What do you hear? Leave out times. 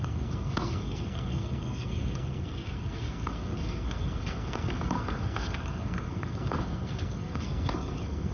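Tennis balls struck by rackets in a baseline groundstroke rally.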